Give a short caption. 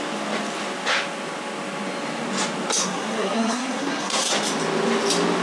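Scattered light clinks and knocks of dishes and utensils being handled at a table, about half a dozen sharp ones spread through, over a steady background hum.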